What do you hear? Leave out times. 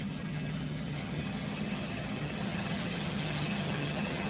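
Freight cars of a mixed manifest train rolling past, a steady rumble of wheels on the rails.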